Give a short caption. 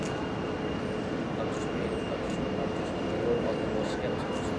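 Urban street ambience.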